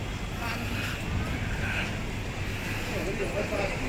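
Busy street ambience: a steady low rumble of road traffic and taxis, with passers-by talking indistinctly, the voices clearest near the end.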